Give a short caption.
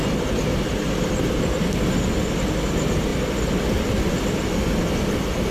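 Steady engine and road noise of a moving car, heard from inside the cabin, a continuous low rumble.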